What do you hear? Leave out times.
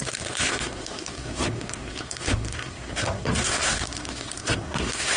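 Hands squeezing, pressing and stretching glossy slime.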